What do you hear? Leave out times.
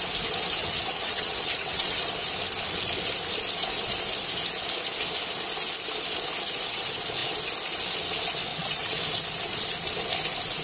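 Heavy rain falling, with rainwater pouring off a roof edge in streams as a steady rushing wash.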